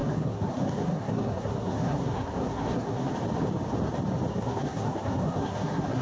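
Passenger train running, heard from inside the moving coach: a steady rumble of wheels on the track mixed with wind buffeting the microphone.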